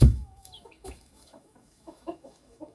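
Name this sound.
clucking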